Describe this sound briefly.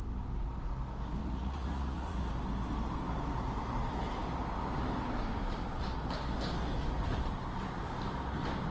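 A Mahindra SUV's engine and road noise, heard from inside the cabin while driving at a steady pace.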